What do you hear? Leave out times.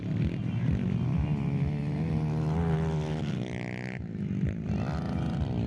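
Motocross dirt bike engines revving hard as the bikes race over the track jumps, the pitch rising and falling again and again as riders open and shut the throttle.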